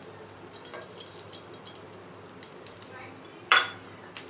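Kitchen clatter over a low steady hum: a few faint clicks, then one sharp clink of kitchenware near the end. The oil in the pan is not sizzling yet.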